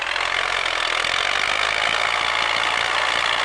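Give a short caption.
An MTZ-80 tractor's D-240 diesel engine, heard from inside the cab, running steadily under load while it pulls a three-bottom plough through sod, with a whine above the engine note.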